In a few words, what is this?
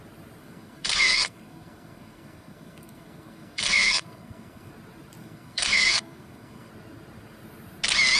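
camera shutter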